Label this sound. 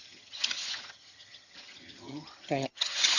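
leaves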